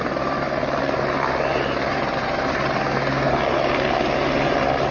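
Light helicopter hovering low over water, its rotor and engine giving a steady, unbroken drone.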